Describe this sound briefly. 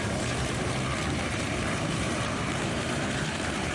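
Motocross dirt bikes racing on a dirt track, their engines making a steady, loud drone with no let-up.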